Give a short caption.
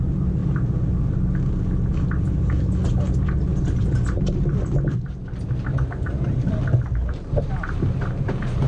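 Sportfishing boat's engine running with a steady low drone, with indistinct voices and a few clicks and knocks on deck over it.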